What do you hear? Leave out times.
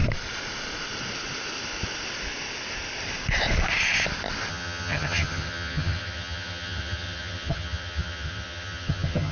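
Steady rushing of a small waterfall and mountain stream.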